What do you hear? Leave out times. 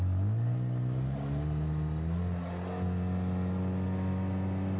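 Polaris RZR side-by-side's engine running.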